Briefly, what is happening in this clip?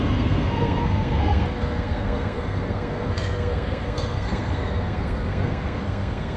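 Steady low rumble of vehicle traffic.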